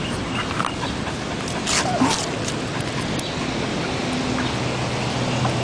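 A puppy and a dog play-fighting: short scuffles and small dog noises, with a brief cluster of sounds about two seconds in and another right at the end.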